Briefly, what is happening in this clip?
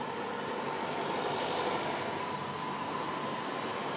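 Steady rushing noise of a passing vehicle, growing gradually louder, with a faint steady tone running through it.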